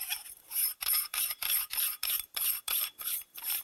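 Leupold Mark 5 HD sunshade being screwed onto the scope's objective bell by hand. Its threads make short, regular rasping strokes, about three a second, as it is turned.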